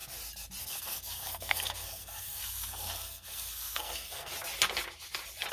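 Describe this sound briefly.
A hand rubbing back and forth over a sheet of transfer backing paper laid on a glass jar: a steady papery rubbing with a few crinkles, pressing a rub-on transfer down onto the glass.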